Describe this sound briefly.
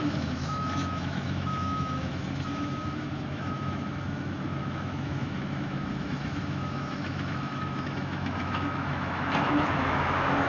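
Diesel engines of a Cat 330D L excavator and a Cat bulldozer running steadily while the excavator digs, with a few sharp metallic knocks.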